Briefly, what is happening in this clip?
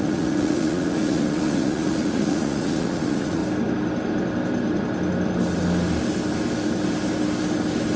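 Trigger airbrush (Mr Hobby PS-290 with fan cap) hissing steadily as it sprays Mr Surfacer 1000 primer in a light dust coat.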